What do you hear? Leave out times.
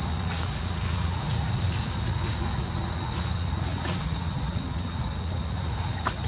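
Steady, high-pitched insect drone, one unbroken tone, with a few faint clicks over it.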